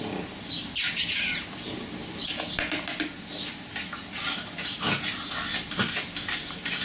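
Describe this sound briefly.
Chow Chow puppies' claws clicking and pattering on a tiled floor as they walk about.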